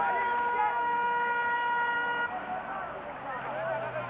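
A vehicle horn sounding one long, steady note that cuts off about two and a half seconds in, with voices chattering behind it.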